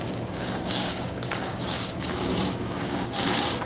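Paint roller being rolled over the side of a bee box, wet paint hissing in a series of rubbing strokes, about one a second.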